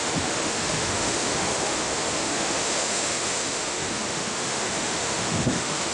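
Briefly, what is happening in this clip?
Cyclone-force wind blowing hard through trees as a steady, loud rushing roar, buffeting the microphone.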